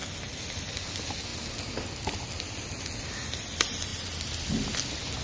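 Masala-rubbed carp steaks sizzling on a wire grill over hot charcoal: a steady hiss with a few sharp pops.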